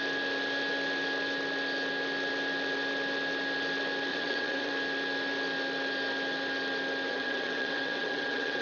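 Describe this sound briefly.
Electric motor and propeller of a battery-powered RC model aircraft, heard from a camera on board: a steady, loud whine over rushing air.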